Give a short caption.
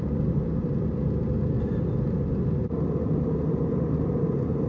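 Cabin noise over the wing of an Airbus A320 climbing out: its CFM56-5A3 turbofan engines and the rushing airflow make a loud, steady low rumble.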